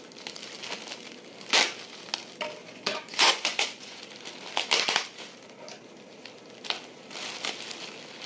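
Plastic bubble wrap crinkling and rustling in short irregular bursts as it is cut with scissors and pulled open by hand.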